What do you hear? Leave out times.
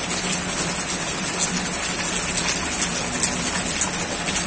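Steady rain falling on tree foliage: an even hiss with many scattered drop ticks.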